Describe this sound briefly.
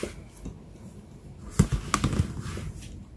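A stamp on a clear acrylic block rubbed over the damp fibre pads of a Stampin' Scrub to scrub ink off it.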